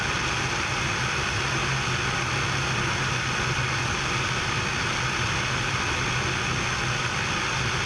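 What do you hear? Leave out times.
Small fixed-gear aircraft's engine and propeller droning steadily on the landing approach. It is heard through a camera mounted outside under the wing, with air rushing over it.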